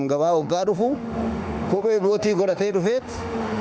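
A man talking, with a motor vehicle's engine heard behind his voice from about a second in until shortly before the end.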